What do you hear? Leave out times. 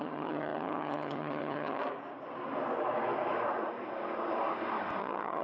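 MiG-29 Fulcrum jet fighter flying its display.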